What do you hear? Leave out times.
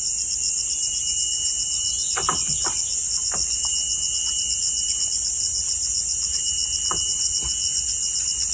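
Steady chorus of rainforest insects, several high steady shrill tones layered together, with a few scattered soft knocks and rustles from things being handled.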